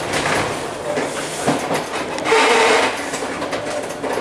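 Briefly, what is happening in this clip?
TTC T-1 subway train running on open track, heard from inside the leading car: wheel-on-rail noise with a thin steady hum and scattered clicks over rail joints.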